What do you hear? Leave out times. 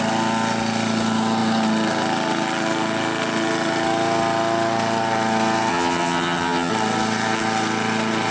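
The 173cc single-cylinder gas engine of a homemade remote-controlled lawn mower runs steadily at working speed while the mower cuts grass.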